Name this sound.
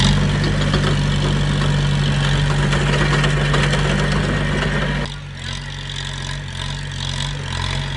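bulldozer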